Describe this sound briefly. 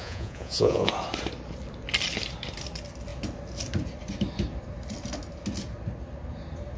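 Scattered small clicks and rustles of a baseboard trim piece and a tape measure being handled on a workbench.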